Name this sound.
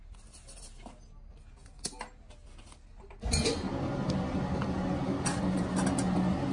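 press machine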